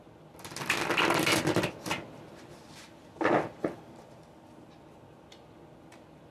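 A tarot deck being riffle-shuffled: a rapid run of card flicks lasting about a second and a half, then a shorter rattle of cards about three seconds in.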